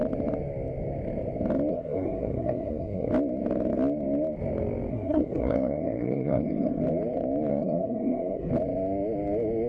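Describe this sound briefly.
KTM 525 EXC enduro motorcycle's single-cylinder four-stroke engine ridden off-road, its pitch rising and falling constantly as the throttle opens and closes.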